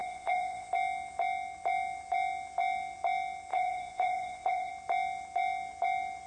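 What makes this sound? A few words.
crossing bell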